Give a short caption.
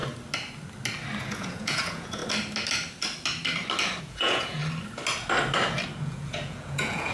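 Scattered light metallic clicks and clinks of a hand driver turning a bolt deep inside a bicycle suspension fork leg, the long tool knocking against the metal tube.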